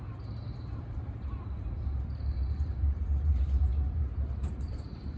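Low rumble of street traffic, swelling about two seconds in and easing off toward the end.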